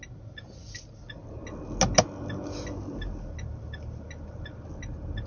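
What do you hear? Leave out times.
Steady low road and engine noise inside a moving car's cabin.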